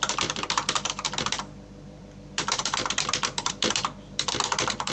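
Rapid typing on a computer keyboard, a fast run of key clicks in three bursts with a pause of about a second after the first.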